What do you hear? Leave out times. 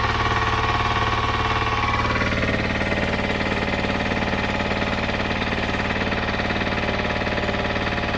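Lombardini diesel engine driving an irrigation water pump, running steadily after drawing some air into its fuel.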